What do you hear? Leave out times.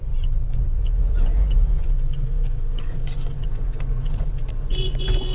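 Car cabin with the engine running at low speed as a steady low rumble.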